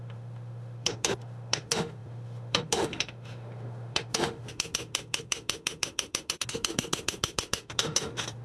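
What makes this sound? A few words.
clicking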